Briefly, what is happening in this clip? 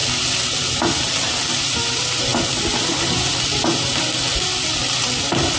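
Oil and chopped garlic sizzling in a nonstick frying pan as diced capsicum, carrot and cucumber are tipped in, with a few sharp knocks against the pan.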